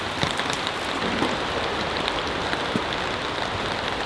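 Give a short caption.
Steady rain, with many separate drops tapping close by.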